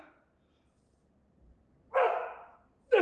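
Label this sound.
grunting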